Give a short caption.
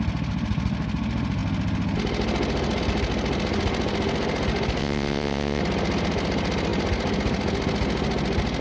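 Tecumseh 5 hp single-cylinder engine of a 1963 Atco lawn mower running steadily, with a few abrupt shifts in its level and tone.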